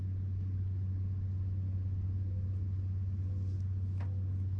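A steady low hum with no change in pitch or level, and a faint click about three and a half seconds in.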